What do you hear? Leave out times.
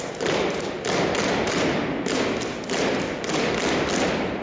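Unarmed drill team's stomps and strikes, made in unison on a hardwood gym floor and echoing in the hall. A few single strikes come with pauses between them.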